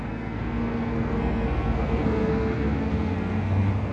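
A motor vehicle engine running steadily, a low rumble with a steady hum that swells near the end.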